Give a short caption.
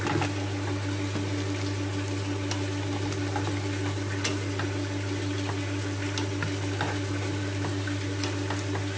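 Rice and shredded pork being stir-fried in a stainless steel pot, with a spatula stirring and scraping in scattered light ticks and knocks over a steady low hum.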